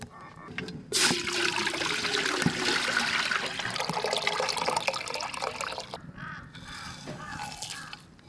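Water pouring in a steady stream into a large aluminium cooking pot. It starts about a second in and stops about six seconds in.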